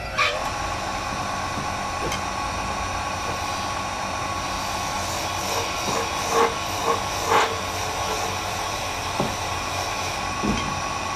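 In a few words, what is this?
wood lathe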